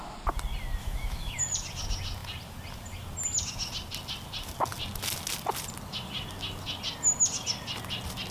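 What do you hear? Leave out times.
Birds chirping outdoors: many quick, high chirps, each falling in pitch, repeating throughout. Scattered crackling rustles in dry leaf litter come and go, over a low steady hum.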